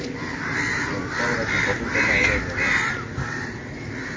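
Crows cawing, a run of short, harsh calls in quick succession that thins out after about three seconds.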